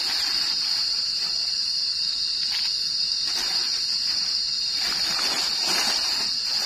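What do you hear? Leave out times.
Steady high-pitched chorus of night insects, with scattered light crackles and small knocks from the wood cooking fire as it is tended.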